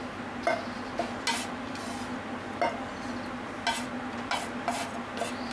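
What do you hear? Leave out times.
A utensil scraping and clicking against a frying pan as stir-fried bean sprouts and minced chicken are pushed out into a bowl. The sharp clicks and scrapes come irregularly throughout, over a steady hum.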